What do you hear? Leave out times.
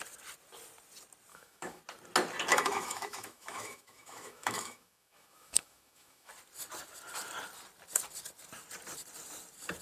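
Scattered metallic clicks, knocks and rattles of a Ford Transit's rear brake caliper and pads being worked off the disc by hand.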